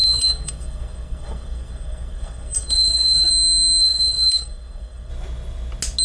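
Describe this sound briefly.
Fluke multimeter's continuity beeper giving a steady high beep each time a small toggle switch is flipped closed, with a click from the switch as each beep starts and stops.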